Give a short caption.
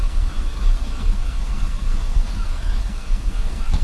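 Seabirds calling from the sea cliffs: many short, wavering calls overlapping one another, over a low steady rumble.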